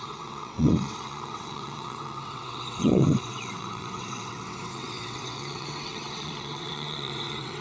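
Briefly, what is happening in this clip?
Kubota M6040SU tractor's four-cylinder diesel engine running steadily under load as its rear rotary tiller churns flooded paddy mud.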